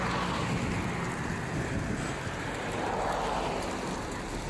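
Motor vehicle noise: a steady low rumble with two swelling whooshes, about half a second in and again about three seconds in.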